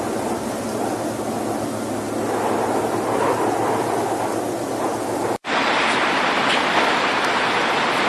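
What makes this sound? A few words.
ambient noise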